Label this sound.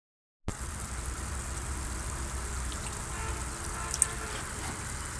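water splashing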